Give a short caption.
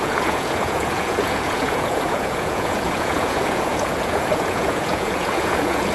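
Shallow forest stream running over a rocky bed: a steady rush and babble of water.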